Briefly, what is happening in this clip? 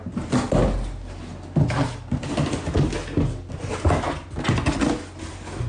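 Cardboard shipping box being handled and opened by hand: scattered rustles, scrapes and light knocks of the cardboard lid and flaps.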